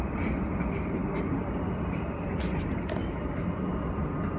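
New York City Subway R160A train running on elevated track, heard from inside the car: a steady rumble of wheels on rail with a train passing on the next track. A couple of sharp clicks about halfway through. The sound is weak and dulled by a LifeProof phone case.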